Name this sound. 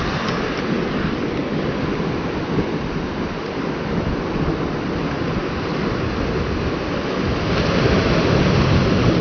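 ocean surf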